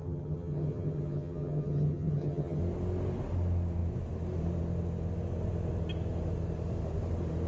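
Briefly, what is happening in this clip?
Honda inline-four motorcycle engine heard from the rider's seat, running steadily at low town-riding speed, its pitch rising and falling gently with small throttle changes.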